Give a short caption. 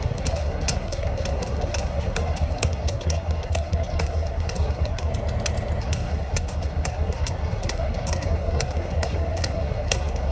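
Two EMD SW1200RS switcher locomotives, 12-cylinder two-stroke diesels, running steadily while standing, with a deep, even hum and a fast, regular exhaust beat.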